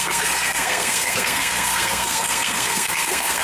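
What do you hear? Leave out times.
Steady rain falling on a garden pond and the leaves around it, with many separate drops striking. A faint steady hum runs underneath.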